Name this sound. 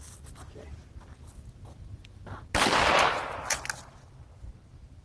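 pistol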